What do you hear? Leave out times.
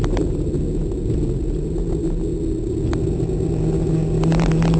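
Race car's engine heard from inside the car, running hard at speed.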